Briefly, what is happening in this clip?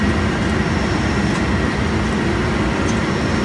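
Jung JF520 surface grinder powered up and running, giving a steady mechanical hum with a low tone and a few faint ticks.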